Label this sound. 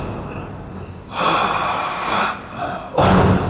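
breathing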